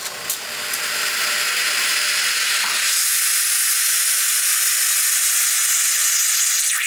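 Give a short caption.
Odyssey Argos lever espresso machine's group head hissing as hot water and steam are bled through it with the lever pulled down.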